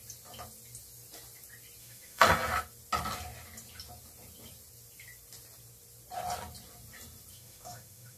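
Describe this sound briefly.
Ladle knocking and scraping against a frying pan and a wire-mesh strainer as fried tofu cubes are scooped out of oil.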